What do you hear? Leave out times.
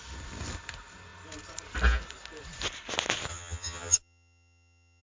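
Low room sound with faint indistinct voices and a low electrical hum, broken by knocks and bumps.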